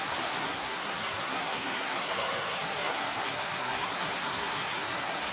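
Steady rushing of floodwater running across a flooded street after heavy rain.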